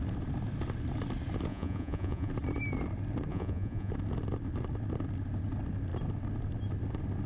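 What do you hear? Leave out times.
Steady low rumble of engine and road noise from a vehicle being driven.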